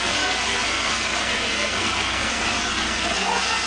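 A burning van's fire giving a steady rushing noise with faint crackling, and men's voices faintly near the end.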